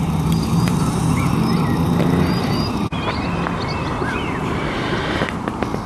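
Small birds chirping repeatedly, short high chirps over a low outdoor rumble. The sound drops out briefly at a cut about two and a half seconds in.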